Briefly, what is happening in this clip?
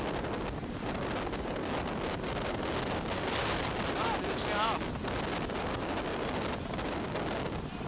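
Wind buffeting the camera microphone in a steady rumble, with faint distant voices of players calling.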